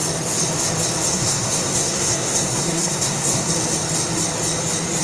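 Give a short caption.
Fracino Roastilino fluid-bed coffee roaster running: a steady blower hum and rush of hot air, with coffee beans rattling in the roasting chamber.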